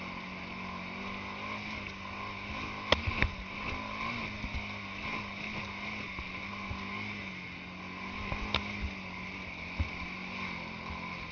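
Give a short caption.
ATV engine running steadily as the quad rides a rough dirt trail, its note easing off and picking up again with the throttle.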